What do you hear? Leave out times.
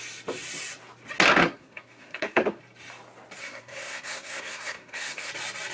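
Sandpaper rubbed by hand along the edge of a hardwood board to break the sharp arris, in runs of rasping strokes with short pauses.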